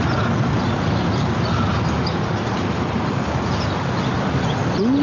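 Street ambience of steady distant traffic as a passing motorcycle's engine fades away, with faint chirps above it. Near the end a short low call rises in pitch and then holds.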